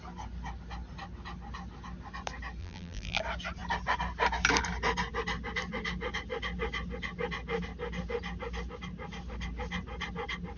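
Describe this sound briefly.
A dog panting close to the microphone in quick, rhythmic breaths.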